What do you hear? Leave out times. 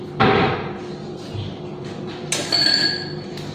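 Kitchen utensils and ingredients being handled.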